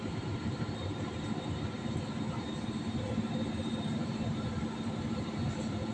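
Jet airliner cabin noise in flight: the steady roar of the engines and airflow, with a steady low hum under it.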